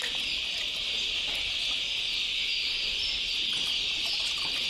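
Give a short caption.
A steady, high-pitched insect chorus of crickets, with a thin stream of milk trickling from a cut plastic packet into a bucket of water: the milk is being mixed into the chicks' drinking water before the vaccine goes in.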